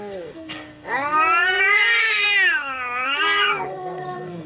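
Two domestic cats yowling at each other in a territorial standoff, the warning cries that come before a fight. Long, wavering yowls that rise and fall in pitch: a short one at the start, a loud drawn-out one from about a second in lasting nearly three seconds, and a second, lower yowl overlapping it near the end.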